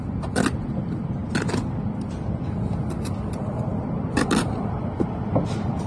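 Sharp clicks and scrapes of a steel brick trowel on bricks and mortar, about half a dozen spread out, the loudest a quick pair about four seconds in, over a steady low rumble.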